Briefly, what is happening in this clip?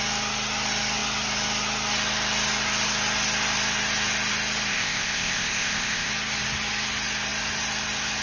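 Corded electric angle grinder with a 120-grit flap disc running steadily while grinding old paint off a ship's metal air horn: a constant motor hum under the hiss of the disc on the paint and metal.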